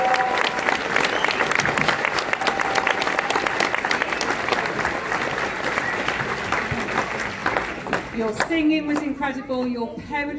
Soundscapes > Indoors
Applause in leisure centre hall
Recorded in leisure centre on my Samsung Galaxy mobile phone - applause after school play with some chatting (it's Cheshire, England, 2025).
Applause, Clapping, Crowd, England, Hall, Indoors, Leisure